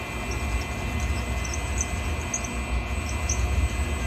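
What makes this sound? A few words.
CNC mill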